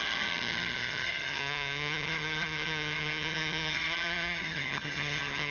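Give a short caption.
Club 100 TKM 115cc two-stroke kart engine at racing speed, heard from onboard the kart.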